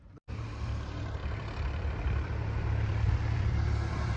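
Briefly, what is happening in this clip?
Farm tractor engine running as it drives past on a wet road: a steady low hum under a continuous hiss.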